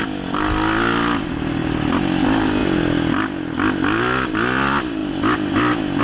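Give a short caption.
Yamaha Raptor 700 quad's single-cylinder four-stroke engine under way, its note rising and falling as the throttle is worked, with frequent short dips where the throttle is let off.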